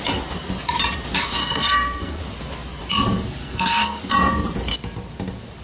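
A steel slotted spoon and a wire mesh strainer clinking and scraping against a stainless steel frying pan as fried bondas are scooped out of hot oil. There are about eight separate clinks, several of them ringing briefly, over a faint sizzle of the oil.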